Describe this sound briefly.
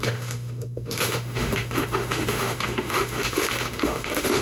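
Cardboard box being cut open and unpacked: packing tape slit and torn.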